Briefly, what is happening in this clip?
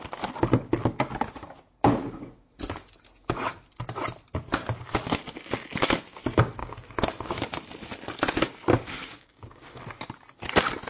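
Trading-card box and sealed card packs being handled: packaging crinkling and rustling with light thunks.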